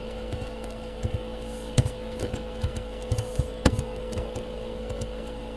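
Steady electrical mains hum on the recording, with scattered, irregular clicks of computer keys and a mouse.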